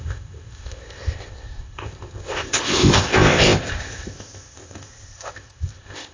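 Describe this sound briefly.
Fishing rod and reel being cast from a small boat.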